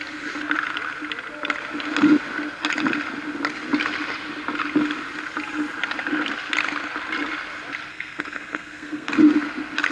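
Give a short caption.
Ice hockey goalie practice on the rink: skate blades scraping and carving the ice, with frequent sharp clacks of sticks and pucks and a few louder knocks, over a steady hum.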